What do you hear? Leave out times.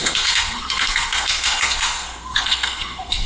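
Typing on a computer keyboard: a quick run of keystrokes.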